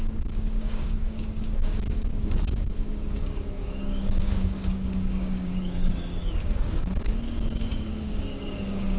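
Alexander Dennis Enviro200 MMC bus, with a Cummins six-cylinder engine and Voith four-speed automatic gearbox, under way as heard inside the saloon. A steady low drone carries a held engine tone that drops and picks up again with the gearbox, and thin high whines rise and fall three times.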